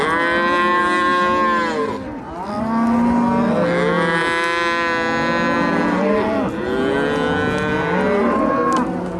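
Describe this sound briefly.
A herd of cattle, cows and calves, mooing without a break, many calls overlapping one another.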